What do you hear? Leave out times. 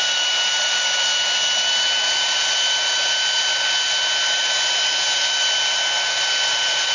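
Rolls-Royce Spey turbofan engines of a Hawker Siddeley Nimrod running on a static ground run: a steady rushing exhaust noise under a high whine.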